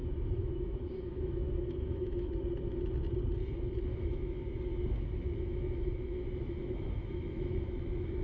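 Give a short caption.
Steady low rumble of wind on the microphone and road noise from a moving bicycle, over a steady hum, with no break in the sound.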